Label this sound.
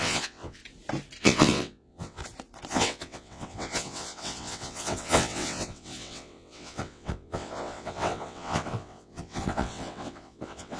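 card pack wrapper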